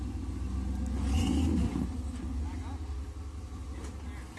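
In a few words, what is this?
truck engine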